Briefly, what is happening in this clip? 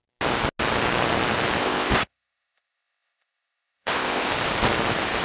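Loud bursts of hissing static from unrecorded or damaged videotape playback, each switching on and off abruptly with dead silence between.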